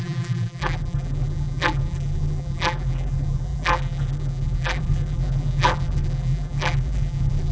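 A clock ticking faintly and evenly, about once a second. A low steady hum cuts off about a second in.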